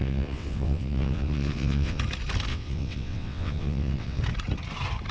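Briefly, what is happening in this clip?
Downhill mountain bike ridden fast through dirt berms: steady wind buffeting on the action-camera microphone over tyre noise on dirt and gravel.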